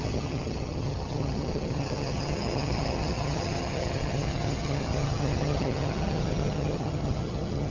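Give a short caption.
Hong Kong Tramways double-decker electric trams running on street track among road traffic, a steady low rumble throughout.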